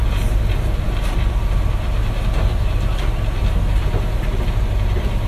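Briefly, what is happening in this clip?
Boat engine running with a steady low rumble under the deck.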